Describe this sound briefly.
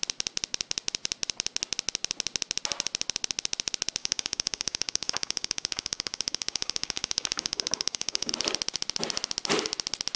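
Small loudspeaker driven by an NE555 timer oscillator on a breadboard, putting out a steady, very rapid train of clicks that runs together into a buzz.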